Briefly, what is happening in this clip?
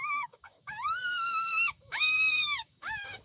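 Newborn puppies squeaking and whining while they nurse: many short high cries in runs.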